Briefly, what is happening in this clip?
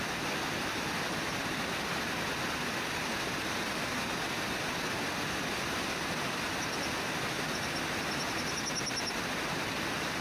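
Steady rush of the river water at Brooks Falls.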